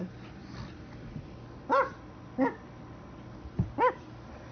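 A pug giving short, high whining cries, each rising and falling in pitch, about four in all: two close together about two seconds in and two more near the end. The dog is crying for its owner's attention.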